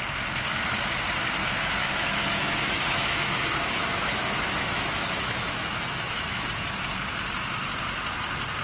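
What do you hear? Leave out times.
Steady traffic and wet-road noise.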